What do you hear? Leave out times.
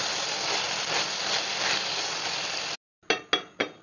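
Shredded vegetables stir-frying in a hot nonstick pan: steady sizzling with the spatula scraping and tossing them.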